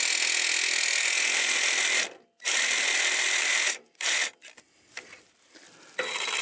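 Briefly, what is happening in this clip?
Ridgid reciprocating saw cutting through a rusted steel exhaust pipe.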